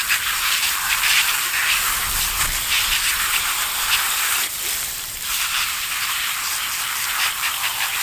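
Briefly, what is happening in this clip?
Garden hose spray nozzle jetting water through a foam dirt bike air filter: a steady hiss of spray, rinsing the cleaner and dirt out of the foam.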